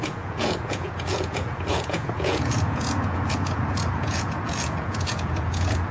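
Socket ratchet clicking as it turns a 10 mm bolt on the headlight ballast bracket, a few clicks a second for about three seconds. After that the clicks are fainter, over a steady low hum.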